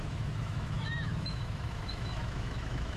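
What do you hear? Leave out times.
Street ambience: small motorcycle and motorcycle-tricycle engines rumble steadily close by, with scattered voices in the background and a few light knocks.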